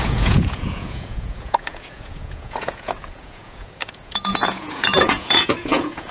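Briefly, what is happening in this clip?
Glass bottles clinking and knocking against each other as they are pulled out of rubbish and dropped among other empty bottles, in irregular clusters of sharp clinks with a short ring.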